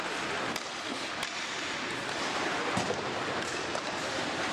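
Ice hockey play in a rink: a steady wash of skates on ice and crowd noise, broken by several sharp clacks of sticks and puck.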